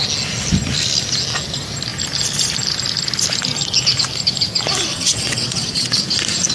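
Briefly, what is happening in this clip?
Outdoor ambience: steady high-pitched chirping, like insects or birds, with scattered sharp clicks.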